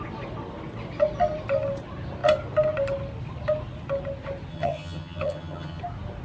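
Small knife cutting and peeling a cucumber: sharp light clicks of the blade, over a scatter of short ringing notes and low wind rumble on the microphone.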